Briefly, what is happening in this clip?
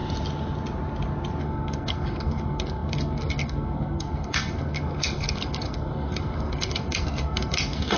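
Small scattered clicks and clacks of a Hot Wheels die-cast car being pulled apart by hand with its rivets drilled out.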